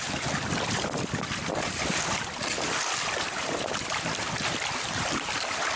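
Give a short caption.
Water rushing and splashing along the hull and outriggers of a Hobie Tandem Island sailing trimaran under way, with frequent short slaps of water and wind noise on the microphone.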